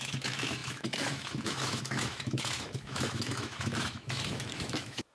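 Wooden toy trains clattering and knocking against each other as they are swept aside by hand, a dense run of quick wooden knocks that cuts off suddenly about four and a half seconds in.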